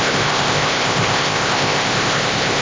Fenglin Township, Hualien County - stream sound
waterfall, stream sound
Zoom H2n MS+XY +Sptial Audio
Hualien County, Taiwan